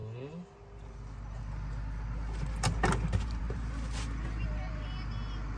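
Golf cart riding along a sandy road: a steady low rumble, with a quick cluster of rattles and clicks about two and a half seconds in.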